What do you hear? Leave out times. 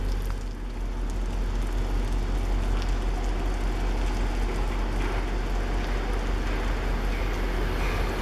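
NJ Transit commuter train running through the station: a steady low rumble and rattle of the passing cars.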